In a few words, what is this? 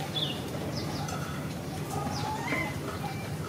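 bird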